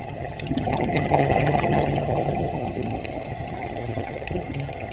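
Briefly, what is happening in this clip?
Underwater scuba breathing through a regulator.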